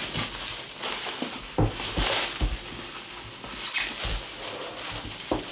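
Clear plastic bag crinkling and rustling as a cardboard laptop box is slid out of it, in a few swishes, with several light knocks of the box against the table.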